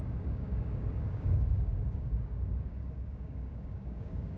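Road and engine noise inside a moving car's cabin: a steady low rumble, swelling briefly about one and a half seconds in.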